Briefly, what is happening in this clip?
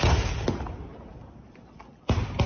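Large-shell multi-shot fireworks cake firing aerial shells.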